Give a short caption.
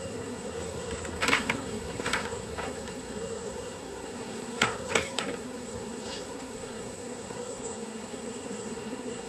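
Honey bee swarm buzzing as a steady hum.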